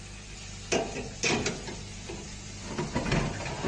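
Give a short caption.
Metal baking tray gripped with a tray lifter and slid out of an electric oven-toaster-grill.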